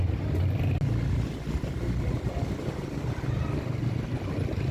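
Small motorcycle engine running steadily while riding along a street, with road noise.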